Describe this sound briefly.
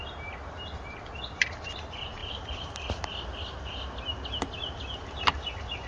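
A bird chirping over and over in short repeated notes over a low outdoor rumble. A few sharp clicks cut through.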